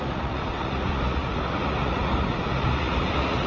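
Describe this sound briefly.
Steady rushing noise of sea wind on the microphone and surf washing against the rocks.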